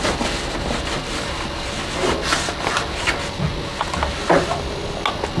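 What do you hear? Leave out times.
Gloved hands wiping a desktop computer case with a cloth: soft rubbing and handling noise.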